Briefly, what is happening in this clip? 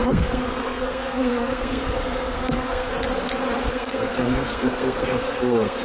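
A honey bee colony humming steadily in an open wooden hive. Sharp knocks and clicks are scattered through it.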